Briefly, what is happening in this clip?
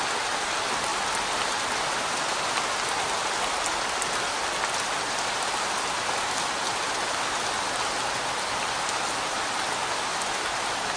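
Steady rain falling.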